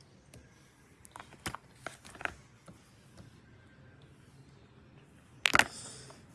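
Makeup containers being handled: a few light clicks and taps of small cases picked up and set down, then one louder brief knock with a short scrape about five and a half seconds in.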